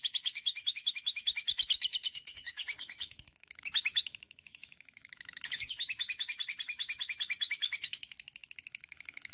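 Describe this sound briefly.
Lovebird giving its long 'ngekek' chatter.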